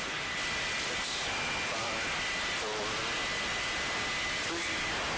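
Helicopter turbine and rotor noise heard at the open cabin door: a loud, steady rush with a thin high whine held throughout.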